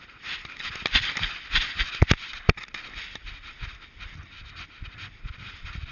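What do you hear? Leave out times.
Rubbing, scraping and sharp knocks from a GoPro worn by a German shepherd as she moves about and noses in grass.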